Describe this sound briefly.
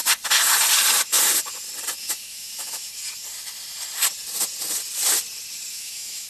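Compressed-air blow gun blowing loose sand out of the mould cavities in a green-sand casting flask.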